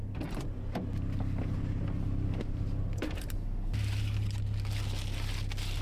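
Knocks and clicks of a person getting into a car, then the crinkling rustle of a foil-bubble reflective window cover being handled from about three and a half seconds in, over a steady low hum inside the car's cabin.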